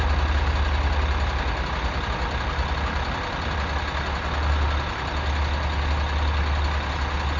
Borden Ave, Long Island City, NY, Verenigde Staten - Long Island City Railway
Zoom H4n Pro